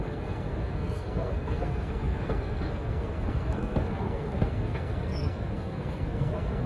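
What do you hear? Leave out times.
Passenger carriage running on rails: a steady low rumble with scattered faint clicks from the wheels.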